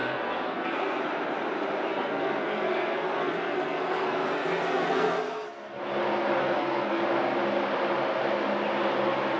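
A pack of NASCAR Cup Series stock cars' V8 engines running at racing speed, a continuous loud drone of many engines passing together on the track. The sound drops briefly about five and a half seconds in, then the drone resumes.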